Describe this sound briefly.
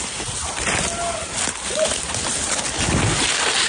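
Footsteps running through brush and dry leaves, with branches and undergrowth brushing and snapping past.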